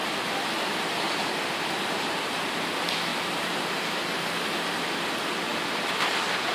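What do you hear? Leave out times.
Blast furnace tap hole blowing flame and sparks during a cast: a loud, steady rush of noise that does not let up.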